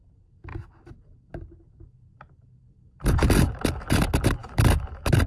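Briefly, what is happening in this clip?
Rattling and scraping with many quick clicks from a cardboard phenakistoscope disc being spun and handled close to the microphone. It goes quieter.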